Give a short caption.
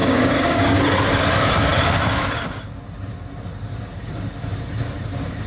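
Narrow-gauge steam locomotives running with trains, sounding long steady whistle blasts.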